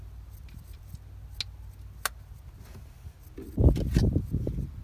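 Wind on the microphone: a low steady rumble with a couple of faint clicks, turning into loud, gusty buffeting about three and a half seconds in.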